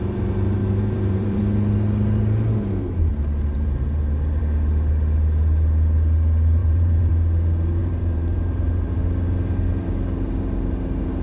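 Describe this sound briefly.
1993 Toyota Hilux diesel engine heard from inside the cab while driving, a steady low drone.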